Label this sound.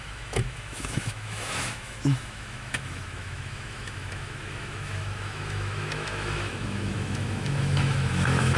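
wrench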